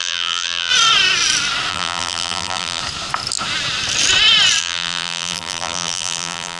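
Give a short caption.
Baitcasting reel's drag buzzing as a big red sea bream runs and strips line, in two long pulls with a wavering pitch.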